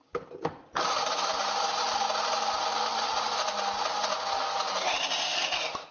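Electric hand blender on a mini-chopper attachment grinding walnuts. A couple of light knocks come first, then the motor starts about a second in, runs steadily under load and stops just before the end.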